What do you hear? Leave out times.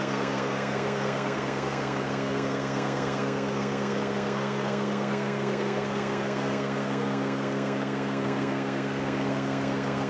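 Four Allison 501 turboprop engines and propellers of a Lockheed L-188 Electra, heard inside the cabin in flight: a steady drone with a low hum of several propeller tones, some of which swell and fade, over a rush of air noise.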